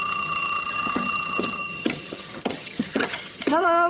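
Telephone ringing once for about two seconds, then stopping. A few light knocks and clicks follow as the handset is handled.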